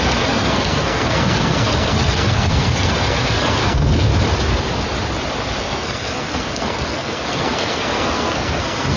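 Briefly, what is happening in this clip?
Steady rain falling through a thunderstorm, with rolls of thunder.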